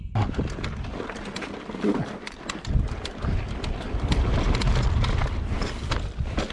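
Mountain bike riding over dirt and slickrock: tyres rolling and the bike rattling, with a rapid run of clicks and knocks as it crosses rocks, over a steady rumble of wind on the microphone.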